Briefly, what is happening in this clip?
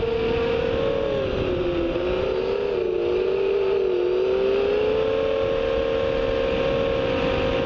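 FPV drone's electric motor whine picked up by its onboard camera, a steady high tone that dips and rises in pitch with throttle, a few times over the flight, over a constant rush of wind.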